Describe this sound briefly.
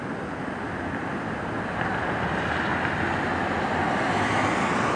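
Street traffic noise.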